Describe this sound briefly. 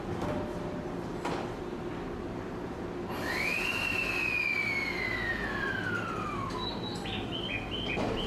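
Sagami Line E131-series electric train pulling out of the station.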